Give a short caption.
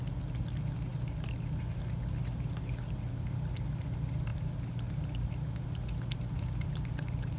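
Grey tabby cat lapping water from a glass bowl: a quick, steady run of small wet ticks and splashes. A steady low hum sits underneath.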